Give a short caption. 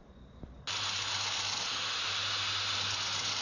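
A few faint plastic clicks.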